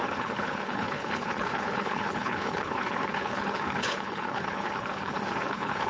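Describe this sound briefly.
Thick milk-and-cheese sauce simmering in a cast iron skillet, a steady bubbling hiss over a low steady hum, with a couple of faint clicks.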